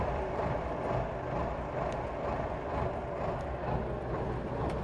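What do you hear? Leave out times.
A boat's engine runs steadily with a low drone and an even fan-like hiss, heard from inside the cabin.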